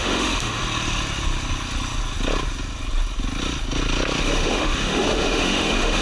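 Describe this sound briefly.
Dirt bike engine revving up and down hard while racing along a rough bush trail, its pitch rising and falling again and again, with frequent knocks and rattles from the ride over ruts.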